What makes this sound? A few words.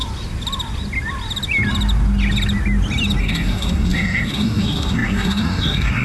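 outdoor ambience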